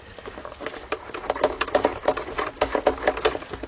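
Phillips screwdriver turning out screws from a plastic instrument case: a run of small, irregular clicks and scratchy scrapes, thickest in the middle.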